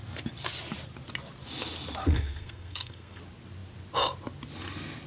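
A person eating close to the microphone: quiet chewing with wet mouth clicks and soft breaths, and one louder low sound about two seconds in.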